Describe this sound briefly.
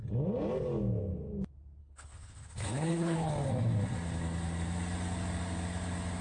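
Sports car engines revving in quick rising and falling blips.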